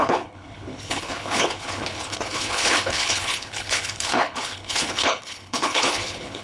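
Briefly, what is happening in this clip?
Groceries being unpacked from shopping bags onto a table: plastic bags and packaging crinkling and rustling, with frequent knocks and clinks as bottles, cartons and packages are set down.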